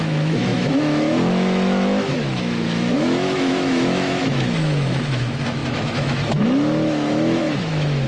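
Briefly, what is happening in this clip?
Trophy Truck's race engine heard from inside the cab at speed.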